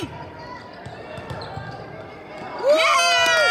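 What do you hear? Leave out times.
Indoor volleyball play echoing in a large hall: shoe squeaks on the court, ball hits and bounces, and scattered voices of players and spectators.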